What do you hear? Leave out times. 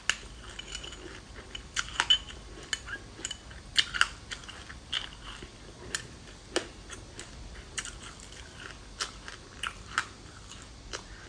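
Close-up crunching and chewing of frozen ice coated in sesame seeds: a dense, irregular run of sharp crackly crunches, with a metal spoon scraping and scooping in a glass dessert bowl.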